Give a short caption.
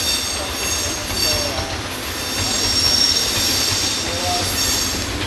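Steel wheels of a Taiwan Railways PP Tze-Chiang passenger coach squealing on the rails as it rolls slowly.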